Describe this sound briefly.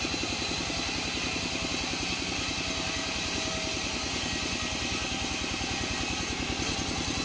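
Vertical band sawmill running steadily, its drive engine keeping up a fast even beat while the blade cuts lengthwise through a waru (sea hibiscus) wood slab.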